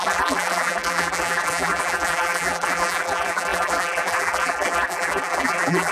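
Audience applauding: many people clapping together, starting suddenly and holding steady.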